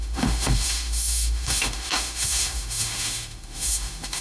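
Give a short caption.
A cardboard laptop box being handled: soft rustling with scattered light taps and clicks.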